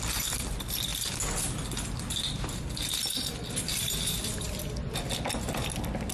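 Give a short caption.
Keys on a lanyard jangling and clinking irregularly as they swing, over a low steady hum.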